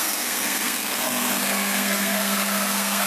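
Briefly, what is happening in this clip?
CNC plasma cutter's arc cutting 2 mm mild steel.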